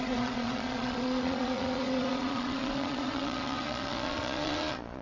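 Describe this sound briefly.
Turbocharged BMW 3 Series race car engine running hard at high revs.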